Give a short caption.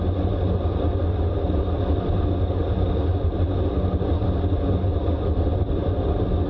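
Steady, loud wind rush on a bike-mounted camera's microphone while riding a road bike at race speed.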